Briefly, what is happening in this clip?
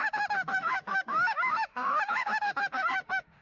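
Dense, loud chorus of snow geese honking and yelping, many overlapping calls with no break.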